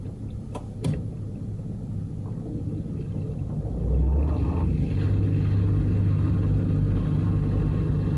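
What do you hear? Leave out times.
A few clicks from presses on a Bosch dishwasher's control buttons.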